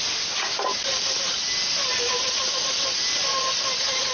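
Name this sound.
angle grinder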